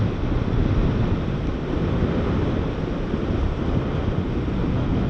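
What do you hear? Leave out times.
Steady rush of water and spray off the hull of a Moggaro 1800 aluminium passenger boat running at speed, mixed with wind buffeting the microphone.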